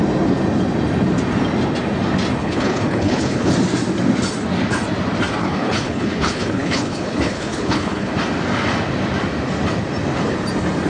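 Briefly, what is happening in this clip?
Freight train tank cars rolling steadily past at close range, their steel wheels clacking over the rail joints in a continuous rumble.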